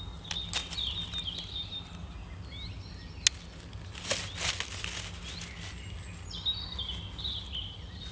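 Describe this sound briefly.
Handling noise from a bow-drill fire set being fitted together on a tree stump.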